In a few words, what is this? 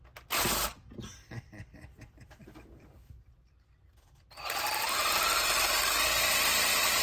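reciprocating saw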